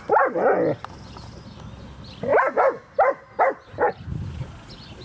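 German Shepherd puppy barking: a few barks in the first second, then a quick run of four or five short barks a little over halfway in.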